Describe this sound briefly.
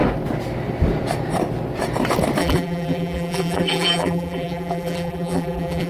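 Scattered light clicks and knocks from plastic bottles, a box and a plastic tub being handled on a tabletop.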